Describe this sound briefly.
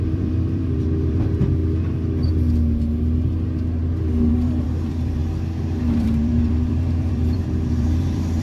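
Hydraulic excavator's diesel engine and hydraulic pumps running steadily under working load, heard from inside the cab, with a deep hum under the engine note.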